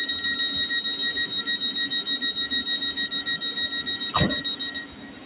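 Door-closing warning on a Class 717 electric train: a high, rapid beeping, several beeps a second, that stops about four and a half seconds in, over the steady hum of the train. A single thump sounds just before the beeping stops.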